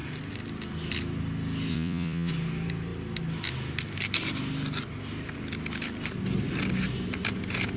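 Dry, brittle leaves crackling and rustling as they are handled, in clusters of sharp crackles, loudest about three and a half and six and a half seconds in. Under it runs a steady low hum.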